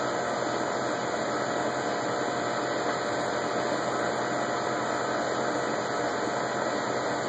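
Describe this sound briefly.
Steady, even background noise with a faint hum of steady tones running through it, and no thunder.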